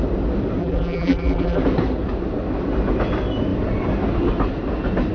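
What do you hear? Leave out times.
A passenger train's wheels running over the rails, heard from the open rear platform of the last car: a steady loud rumble with scattered sharp clicks from track joints and switches and faint high wheel squeals.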